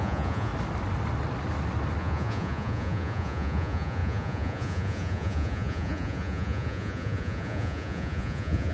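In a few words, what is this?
traffic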